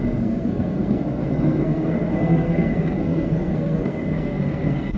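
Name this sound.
background rumble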